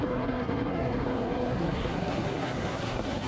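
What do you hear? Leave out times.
U.S. Coast Guard MH-65 Dolphin helicopter hovering close overhead, its rotors and turbine engines running loud and steady.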